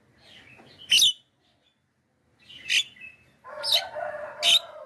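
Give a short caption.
Javan myna calling.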